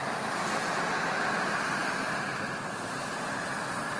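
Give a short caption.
Steady road traffic noise: an even wash of passing vehicles with no distinct events.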